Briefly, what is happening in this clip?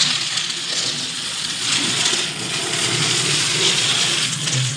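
N-scale model train running on the layout's track: a steady electric motor whir with the rattle of small wheels on the rails.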